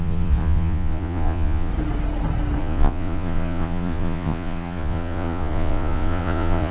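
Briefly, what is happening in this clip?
Heavy diesel engine of earthmoving machinery running steadily at work.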